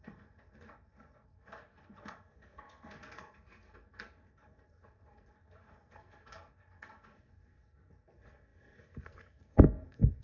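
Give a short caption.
Handling noise: faint scattered clicks, taps and rustles.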